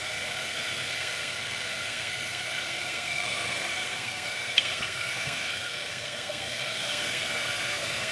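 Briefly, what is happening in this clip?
Craft heat gun blowing steadily, drying paint and paste on a tin, with a couple of light clicks.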